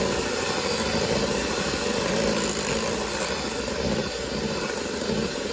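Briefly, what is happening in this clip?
Electric hand mixer running steadily, its twin beaters whipping cream and condensed milk in a stainless steel bowl.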